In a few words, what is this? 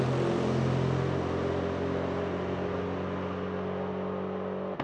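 race car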